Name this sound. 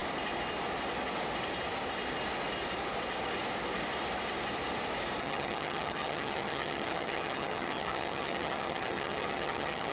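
freight train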